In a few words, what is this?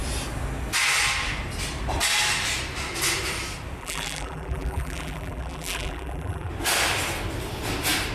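impacts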